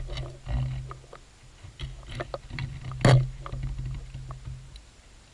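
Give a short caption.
Underwater diving noise.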